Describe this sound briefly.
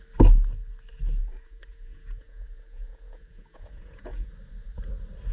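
Underwater handling noise from a diver's gear: scattered clicks and knocks over a low rumble.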